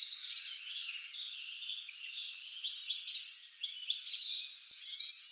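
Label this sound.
songbirds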